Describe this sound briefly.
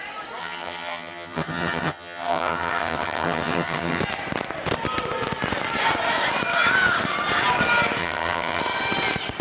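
Sounds of a basketball game in a gym: a ball bouncing on the hardwood and sneakers squeaking, with many sharp knocks, over crowd voices and shouting from players and spectators.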